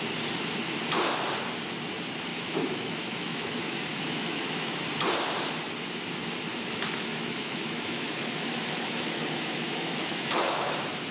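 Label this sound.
ventilation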